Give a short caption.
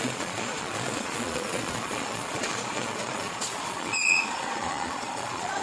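Heidelberg offset printing press running, a steady dense mechanical clatter.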